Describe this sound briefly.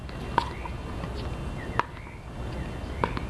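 A tennis ball bounced on a hard court before a serve.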